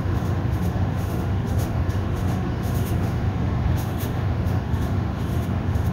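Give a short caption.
Black Sharpie permanent marker writing on red construction paper, a series of short scratchy strokes as letters are formed, over a steady low hum.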